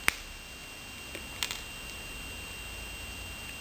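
Flush-cut wire cutters snipping through metal wire, cutting a jump ring off a wire coil: one sharp click about a third of a second in, then a fainter click about one and a half seconds in. A faint steady hum runs underneath.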